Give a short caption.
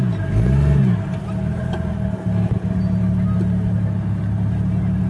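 Lifted Jeep Wrangler Rubicon's engine running and revving under load as it climbs onto and crawls over two wrecked cars.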